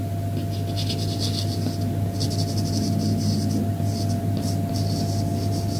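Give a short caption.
Soft pastel stick scraping and rubbing in short, repeated strokes on sanded pastel card, faint, over a low steady hum.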